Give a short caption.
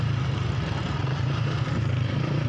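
A vehicle engine running steadily as a continuous low hum, mixed with the voices of a crowd.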